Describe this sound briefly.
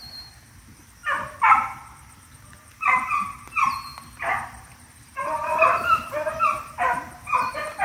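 Rabbit beagles baying while running a track: a few separate bays early.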